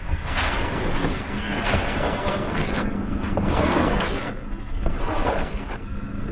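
Plywood shearing board being scored by hand, about five rasping scrapes with short gaps, roughening the board so the shearer's feet grip it better.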